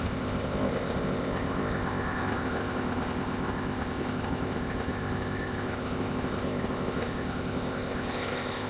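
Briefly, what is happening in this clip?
ATV engine running steadily under way at a cruising pace, loud and close, its pitch rising and falling slightly with the throttle.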